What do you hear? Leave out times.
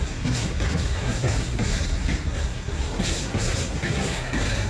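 A train of open-top freight wagons rolling past, the wheels knocking over rail joints in a dense, irregular clatter of clanks and knocks.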